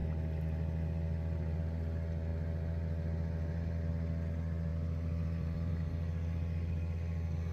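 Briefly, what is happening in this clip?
Small outboard motor on a dinghy running steadily, a constant engine hum.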